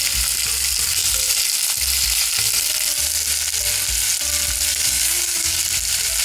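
Flour-dusted beef cubes searing in hot olive oil in an enamelled cast iron pot, a steady, even sizzle as the pieces are browned and turned.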